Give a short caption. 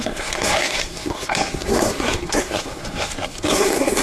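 Close-miked eating sounds: noodles slurped and food bitten and chewed, with many small wet clicks and lip smacks throughout.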